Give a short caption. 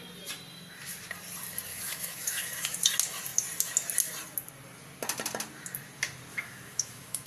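Wooden spatula knocking and scraping around a nonstick kadai as refined oil heats in it.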